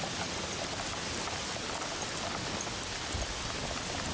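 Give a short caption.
Heavy rain pouring steadily, with drops striking the camera.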